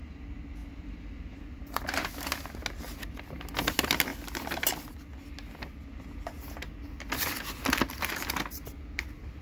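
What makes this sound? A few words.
paper bag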